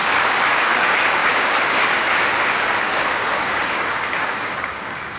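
Audience applauding, many hands clapping together steadily, dying away over the last second or so.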